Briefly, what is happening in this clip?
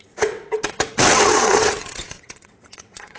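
Impact wrench zipping off a wheel's lug nuts in a series of short bursts, about six, each winding down in pitch as the trigger is released.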